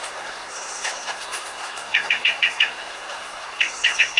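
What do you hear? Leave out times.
Small birds calling over the steady hiss of light rain.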